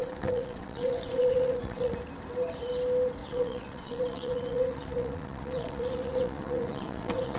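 Outdoor ambience: small birds chirping in short falling notes, over a low hooting note repeated about twice a second.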